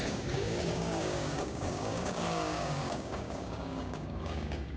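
A car engine revving hard, its pitch climbing and falling again several times, with two sharp cracks about one and a half seconds in and about three seconds in.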